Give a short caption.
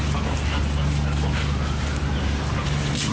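Several dogs play-wrestling: scuffling.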